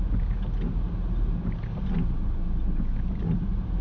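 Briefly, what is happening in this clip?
Car driving on a wet road in heavy rain: a steady low road and engine rumble under the hiss of rain and wet tyres.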